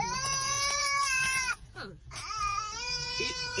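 A small child crying in two long, high, drawn-out wails. The first breaks off a little under two seconds in, and the second starts about a second later.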